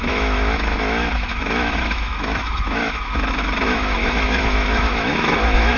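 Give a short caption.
Dirt bike engine running under load on a rough uphill trail, its pitch rising and falling with the throttle and dropping off briefly several times, with wind rumbling on the microphone.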